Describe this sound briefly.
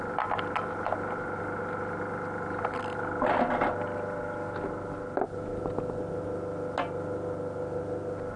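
Steady hum of a pressure washer pumping water into a hyperbaric test chamber to raise the pressure. Over it come scattered sharp clicks and knocks.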